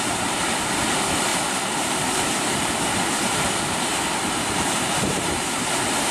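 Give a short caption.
Flash-flood torrent of muddy water rushing down a canyon creek channel: a loud, steady rush.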